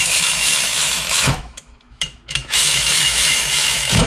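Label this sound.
electric ratchet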